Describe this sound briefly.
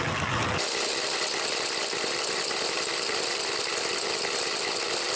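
Vintage Kenwood Chef stand mixer running steadily, its motor driving a sieve attachment that pushes cooked Japanese knotweed stems through the sieve.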